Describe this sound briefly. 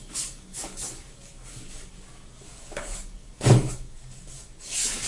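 Handling and movement noises in a small room: scattered light clicks and rustles.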